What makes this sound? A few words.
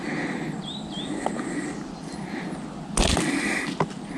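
slingshot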